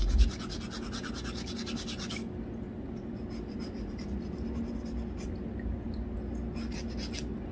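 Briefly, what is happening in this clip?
A nail file rasps in quick back-and-forth strokes on a polygel nail tip, shaping it to a point.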